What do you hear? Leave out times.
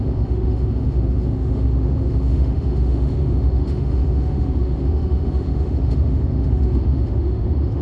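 Low, steady engine and road rumble heard from inside a moving city bus.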